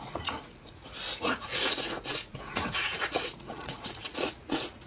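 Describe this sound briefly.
A man eating roast chicken with his hands close to the microphone: wet chewing and lip-smacking, with meat torn off the bone, in a dense, irregular run of smacks.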